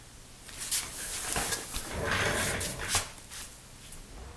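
Soft rustling with a few light clicks: hands and a small steel pick being handled on a workbench. It swells about a second in and fades near the end.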